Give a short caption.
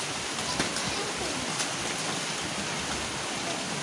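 Steady rain falling, an even hiss, with children's voices faint in the distance.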